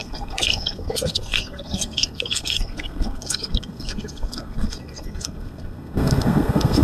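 Small metal clicks and scrapes of hand tools on a Tektro hydraulic disc brake caliper as its retention bolt is unscrewed and drawn out. About five and a half seconds in, a steady hiss comes in abruptly.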